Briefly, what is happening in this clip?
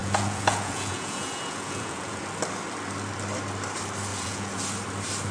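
Spatula repeatedly stirring and scraping ground urad dal stuffing in a nonstick pan as it is roasted with spices, with a light sizzle and a steady low hum from the induction cooktop.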